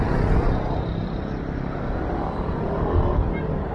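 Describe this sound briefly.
Steady road noise from riding along a busy road in traffic: a rumbling mix of the moving vehicle, passing cars and motorcycles, and wind on the microphone.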